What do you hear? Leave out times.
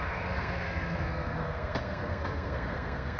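Kamov Ka-32 coaxial-rotor helicopter shutting down: its turbine engines wind down with a thin whine over a steady low rumble as the rotors slow.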